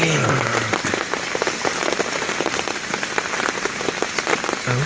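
Heavy rain falling, with many sharp, irregular drops tapping close by. A short falling-pitched voice sounds at the very start and again briefly near the end.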